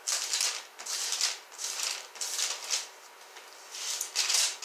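Pages of a Bible being flipped by hand in search of a passage: a series of papery rustles and page turns, a few short flurries spread across the few seconds.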